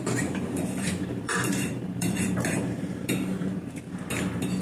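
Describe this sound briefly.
Metal forks clinking and scraping on plates as people eat noodles: scattered sharp clicks at irregular intervals.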